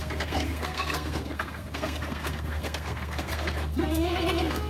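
A herd of goats milling in a wooden pen, with scattered knocks and shuffling on the floorboards and a short goat bleat about four seconds in, over a steady low hum.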